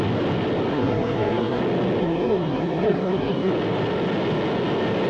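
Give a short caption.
Steady, loud roar of gas rushing from a blown-out oil well, unbroken.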